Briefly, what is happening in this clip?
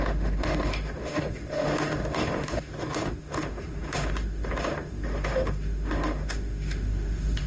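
Small screwdriver turning out the battery-cover screw on a plastic RC quadcopter remote controller.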